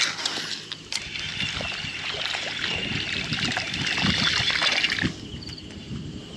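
Water splashing and trickling against a small boat, with a few sharp clicks, the loudest about a second in. The hiss drops away about five seconds in.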